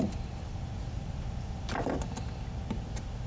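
Soft knocks and clatter of a carbon-fibre drone frame and soldering tools being handled on a silicone work mat, three times, over a steady low hum.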